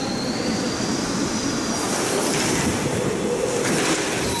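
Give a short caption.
Cyclone-force wind blowing against glass lobby doors.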